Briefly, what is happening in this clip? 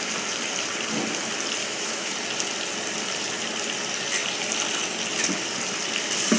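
Chopped vegetables sizzling as they fry in oil in a pan.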